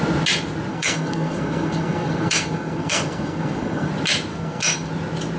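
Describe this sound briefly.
Plastic cable drag chain on a benchtop dispensing robot being snapped shut one link at a time.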